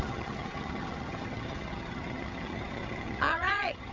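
Telehandler's diesel engine running steadily as it lifts a stack of hay bales. A voice is heard briefly near the end.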